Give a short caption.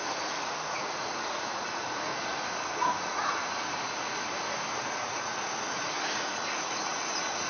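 Blade mCP X micro collective-pitch RC helicopter in flight.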